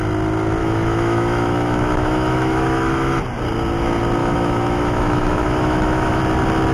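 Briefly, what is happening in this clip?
A Suzuki Raider 150's single-cylinder engine accelerating hard under full throttle, its note climbing steadily.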